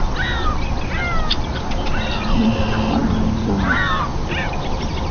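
Birds calling: a string of short harsh calls, each falling in pitch, about one or two a second, over steady low background noise.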